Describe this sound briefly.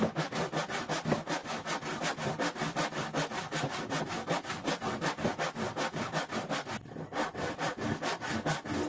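Handsaw cutting through a wooden board in quick, steady back-and-forth strokes.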